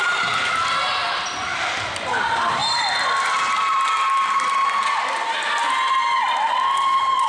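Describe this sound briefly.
Basketball game on a gym floor.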